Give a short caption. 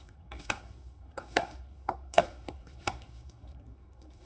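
A red silicone spoon tossing raw cauliflower florets coated in a spice mix in a plastic mixing bowl.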